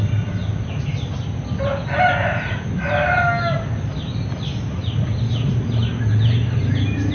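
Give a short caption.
Roosters crowing a few times.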